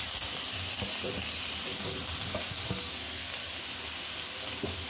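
Grated carrots sizzling in hot ghee in a non-stick kadhai, with a spatula scraping and tapping the pan as they are stirred. A louder knock comes near the end.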